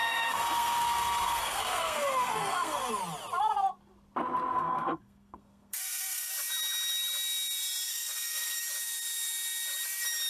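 Small CNC milling machine's spindle whining steadily as its end mill cuts acrylic. About one and a half seconds in, the whine slides down in pitch, then breaks off into a near-silent gap with one short tone. From about five and a half seconds in, a steady, higher, thinner whine runs again.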